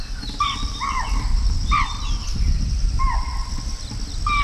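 Chital alarm calls: about five short, shrill barks, each falling in pitch, at irregular intervals, some in quick pairs, over a low background rumble.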